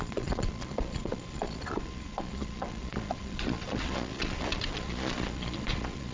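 Horse's hooves knocking on grassy ground, a quiet, uneven run of short knocks.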